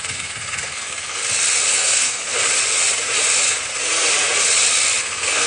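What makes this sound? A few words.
machinery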